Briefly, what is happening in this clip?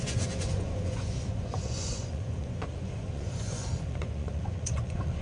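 A steady low rumble, with light rustling and a few small clicks as a paper napkin and a drinks can are handled.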